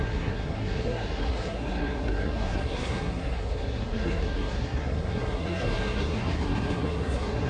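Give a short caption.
Long freight train of tank cars and autorack cars rolling past on the near track: steady wheel-on-rail noise, with a thin high ringing tone over it.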